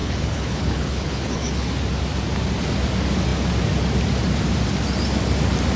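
Steady outdoor ambience on a golf course, an even background hiss with a few faint, high bird chirps.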